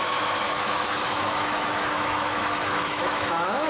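Hurom slow juicer's electric motor running steadily with a constant hum, pressing vegetables into juice. A brief word of speech comes in near the end.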